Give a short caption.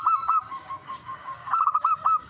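Male zebra dove cooing its territorial call to rivals: repeated phrases of quick, staccato trilled coos, with pauses between phrases.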